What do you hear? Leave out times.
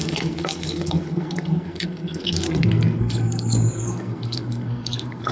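A fishing lure splashing and dripping on a pond's surface as the rod is jiggled, with two brief splashy bursts and scattered small clicks and rustles. A steady low hum runs underneath.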